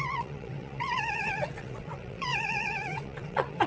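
Kitten meowing: three high, wavering meows, the later two under a second each, then a few short squeaky cries near the end, over a low steady hum.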